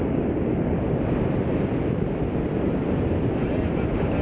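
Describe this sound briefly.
Wind rushing over the camera microphone during a paraglider flight: a steady, loud, low rumble of airflow with no engine note.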